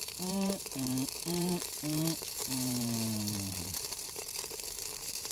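Tinned meat pie sizzling in its tin inside a billy can over a wood campfire: a steady hiss with fine crackles.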